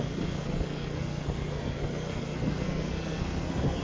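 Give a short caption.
Motorcycle riding along a road: wind rushing over the mounted camera and the engine's steady low hum.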